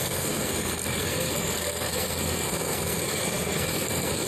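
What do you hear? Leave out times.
Case compact track loader's diesel engine running steadily while its hydraulic Kubota SC4072 brush cutter spins and mows tall grass, a constant engine drone with a steady high whine over it.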